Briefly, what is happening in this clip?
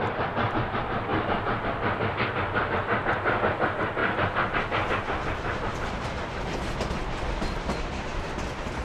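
Double-headed narrow-gauge steam train working uphill on a mountain grade: a fast, steady rhythm of exhaust beats and wheel clatter.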